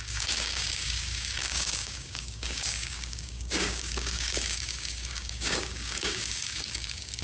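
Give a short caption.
Hands squishing, stretching and kneading thick textured slime.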